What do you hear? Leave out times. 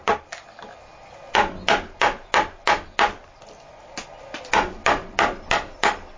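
A mallet striking a chisel's handle, driving the blade into a wooden log.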